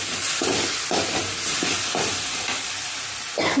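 A steel spoon stirring and scraping tomato-onion masala in a metal kadai, with a scrape against the pan about every half second over the steady sizzle of the frying masala.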